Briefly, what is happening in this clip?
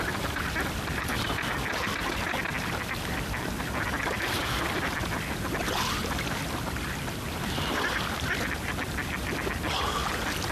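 A flock of ducks quacking and calling on the water, many short calls overlapping one another.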